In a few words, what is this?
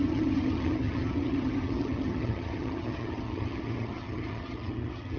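race truck engine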